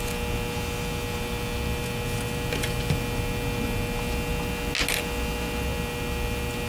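Steady faint electrical hum with a high whine, broken about four and a half seconds in by two sharp clicks close together: a small hand tool laid down on a cutting mat.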